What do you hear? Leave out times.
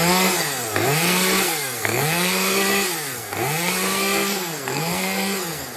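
Red Max GZ360 two-stroke chainsaw idling.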